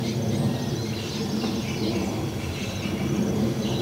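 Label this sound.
bird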